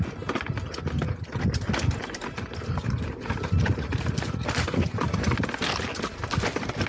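Electric unicycle ridden over a rough off-road trail: an irregular clatter of sharp knocks and low thumps, several a second.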